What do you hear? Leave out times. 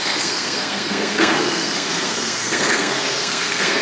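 Radio-controlled short course trucks racing on a dirt track.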